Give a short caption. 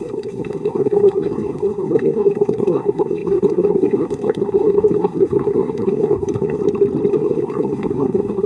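Scuba diver breathing through a regulator underwater.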